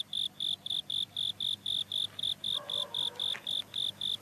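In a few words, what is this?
cricket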